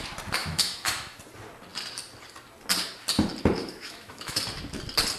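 Poker chips clicking together as players stack and handle them: an irregular run of sharp, short clicks with a slight ring, and a few duller knocks on the table.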